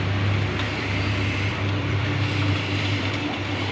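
A motor or engine running steadily with a low, even hum.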